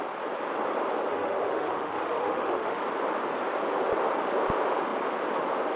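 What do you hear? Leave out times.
Steady rush of airflow over the onboard camera microphone of a long-range FPV aircraft in cruising flight, with a faint steady whine from the electric motor and propeller underneath.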